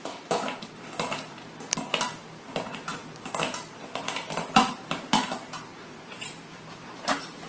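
Metal dog bowl knocking and clattering as a Labrador noses and paws it around on the floor and picks it up in her mouth: irregular sharp knocks, about one or two a second, some with a short metallic ring.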